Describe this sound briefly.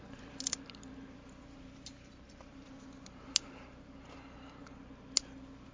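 Steady low mechanical hum of running machinery, with a few faint sharp clicks scattered through it.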